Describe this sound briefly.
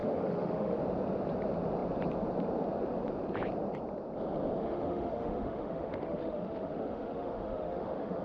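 Mountain stream rushing in white water down a cascade over granite slabs: a steady, unbroken rush.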